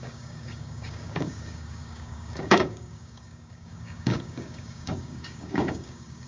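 Sharp knocks and clanks, about five of them and the loudest about two and a half seconds in, as jumper cables with metal clamps are handled and set down on a pickup truck's tailgate, over a low steady hum.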